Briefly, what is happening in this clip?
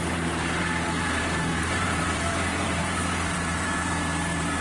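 2005 Kubota B2910 compact tractor's three-cylinder diesel engine running steadily as the tractor drives.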